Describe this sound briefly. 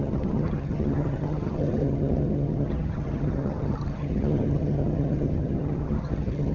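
Wind buffeting the microphone of a camera on a moving bicycle.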